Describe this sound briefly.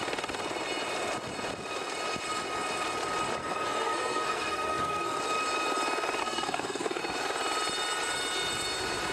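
Aérospatiale Gazelle helicopter hovering and manoeuvring low. Its Astazou turboshaft and rotors make a steady loud din, with several high whining tones held over it.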